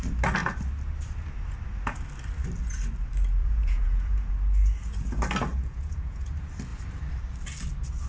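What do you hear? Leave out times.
A tree branch held crosswise in a dog's mouth knocking and scraping against a door frame and brick wall.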